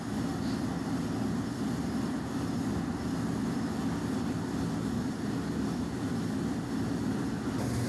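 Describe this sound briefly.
Steady mechanical drone of running machinery.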